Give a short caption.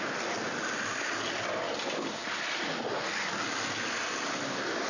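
Skateboard wheels rolling on the concrete of an empty pool: a steady, unbroken rumble, with a few sharper hits of the board or trucks.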